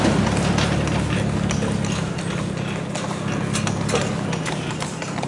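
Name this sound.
horse hooves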